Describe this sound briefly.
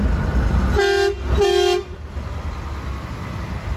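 A semi truck's engine accelerating, its pitch rising.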